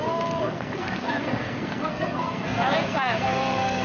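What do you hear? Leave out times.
Spectators' voices talking and calling out over one another, unintelligible.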